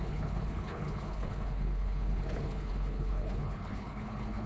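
Caterpillar D6R XL dozer's diesel engine running, heard from inside the cab; its note swells louder for about two seconds in the middle, then eases back.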